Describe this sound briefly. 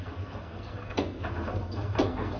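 1963 HIRO elevator without inner car doors making a trip: a few clicks after the button press.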